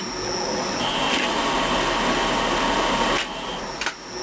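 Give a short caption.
Metal lathe running with its four-jaw chuck spinning during the screw-cutting of an M19×2 thread.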